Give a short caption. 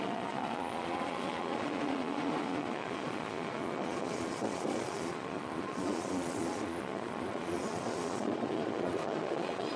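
Odakyu 1000-series electric train heard from inside the carriage as it pulls away.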